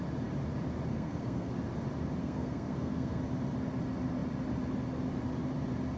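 Steady drone of a passenger aircraft's engines and airflow heard inside the cabin, with a constant low hum running through it.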